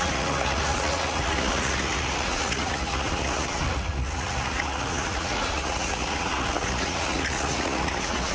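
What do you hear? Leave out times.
Steady rush of wind on the microphone together with a bicycle's slick road tyres (Continental GP4000s) rolling over packed snow, with a few brief low buffets of wind.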